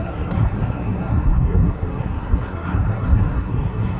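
Jet engines of an Airbus A330 airliner on short final, just before touchdown: a steady heavy rumble with a faint high engine whine drifting in and out.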